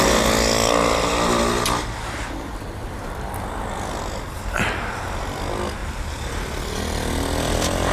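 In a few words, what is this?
motorcycle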